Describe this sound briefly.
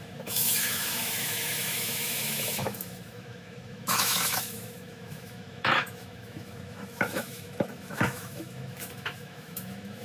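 Water running from a kitchen tap in several short spells.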